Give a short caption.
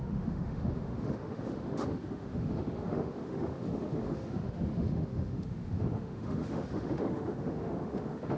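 Strong wind buffeting the microphone in a steady low rumble.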